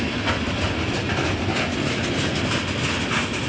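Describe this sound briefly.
Freight train passing close by.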